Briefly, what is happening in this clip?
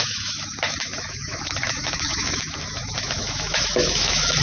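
Chopped shallots and curry leaves sizzling in hot oil in an aluminium kadai, with a metal slotted spoon scraping and clinking against the pan as they are stirred.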